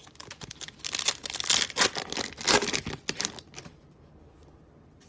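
Foil trading-card pack wrapper being torn open and crinkled by hand, a dense run of crackles that stops about three and a half seconds in.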